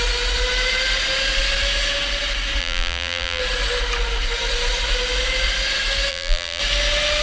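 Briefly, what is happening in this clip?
Electric go-kart motor whining as the kart races, its pitch slowly rising and falling with speed through the corners, over a steady low rumble of the kart on the track.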